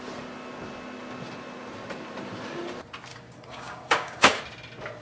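Office copier running with a steady hum that stops about two and a half seconds in, followed by two sharp knocks a moment apart as its scanner lid is handled.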